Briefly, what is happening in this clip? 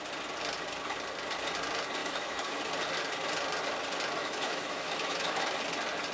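Bench drill press running, its bit drilling a hole through 6 mm mild steel plate as the feed handle is pulled down; a steady, even machine noise.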